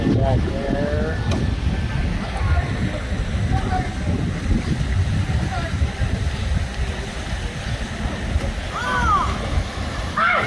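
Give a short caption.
Outdoor swimming-pool ambience: water splashing and sloshing as a child swims, over a steady low noise.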